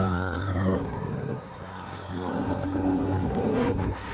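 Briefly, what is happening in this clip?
Motorcycle engine running while the bike is ridden along a street.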